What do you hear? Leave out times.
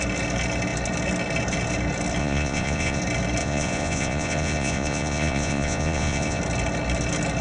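Steady hum of the pond's water pump, heard underwater through the submerged camera: an unbroken drone made of several fixed tones, with no change in pitch or level.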